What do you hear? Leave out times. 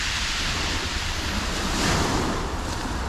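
Small waves washing onto a shingle beach.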